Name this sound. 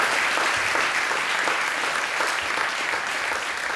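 applause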